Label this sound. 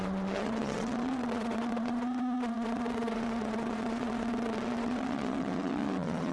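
drone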